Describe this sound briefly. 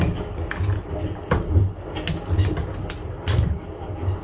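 Kitchen knife cutting into and scraping a raw fish's belly while gutting it.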